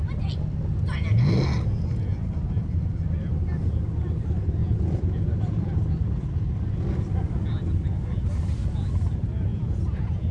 Bridlington, Park and Ride, Bridlington, UK - race the waves ... south prom ... bridlington ...
race the waves ... south prom bridlington ... dpa 4060s clipped to bag to mixpre3 ... cars and bikes moving from car park holding to beach ...
Yorkshire and the Humber, England, United Kingdom, 18 June 2022